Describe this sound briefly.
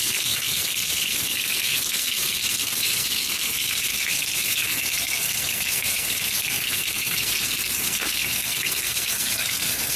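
Heavy rain falling on concrete and grass, with water pouring off the roof edge and splashing onto the walkway: a steady, dense hiss.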